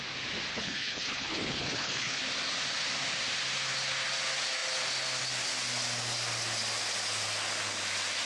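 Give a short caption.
Airbus A400M's four turboprop engines with eight-bladed propellers at take-off power as the aircraft rolls down the runway, passes close by and climbs away. The loud, dense engine noise peaks as it goes past, with a low hum dropping in pitch.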